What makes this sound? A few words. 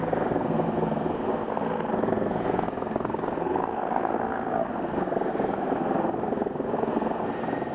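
helicopter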